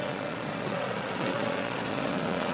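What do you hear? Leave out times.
1980 Case 1845 skid-steer loader's engine running steadily.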